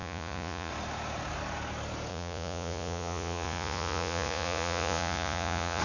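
Engine of a bucket-lift machine (loader) running steadily, growing a little louder toward the end.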